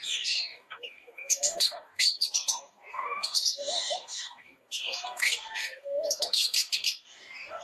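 A group of lovebirds chattering: rapid, shrill chirps and squeaks, with a few short breaks.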